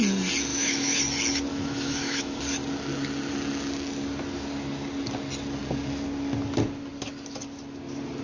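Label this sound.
nail drill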